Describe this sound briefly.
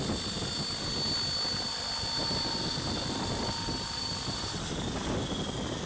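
Mikado Logo 800 Xxtreme electric RC helicopter flying close.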